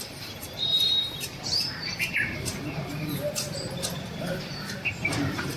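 Garden birds chirping faintly: scattered short high chirps and a couple of quick sliding calls.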